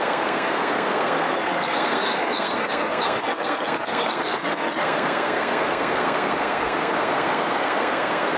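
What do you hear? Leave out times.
Mountain stream rushing steadily.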